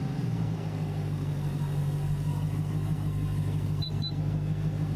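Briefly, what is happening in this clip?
Supercharged Dodge Challenger engine catching on a start and settling into a steady idle.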